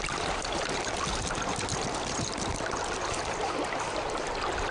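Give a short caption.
Shallow river running over stones, a steady rippling flow, with a few short clicks and splashes standing out from it now and then.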